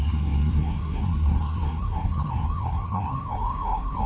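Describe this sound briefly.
Traffic noise.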